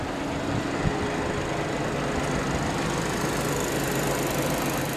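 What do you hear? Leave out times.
Lexus IS250's 2.5-litre V6 idling steadily.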